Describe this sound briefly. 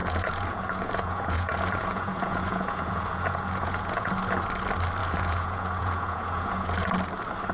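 Airflow rushing over the microphone of a camera mounted on a hang glider in flight, a steady wind noise.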